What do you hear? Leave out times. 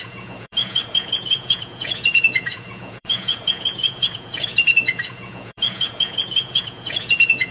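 Bald eagles calling: a high, chattering series of quick piping notes.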